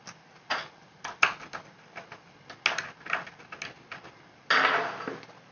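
Small 6061 aluminum blocks and a metal pin clicking and tapping against each other as they are handled and fitted together, a dozen or so sharp little clicks, then a louder sliding scrape near the end.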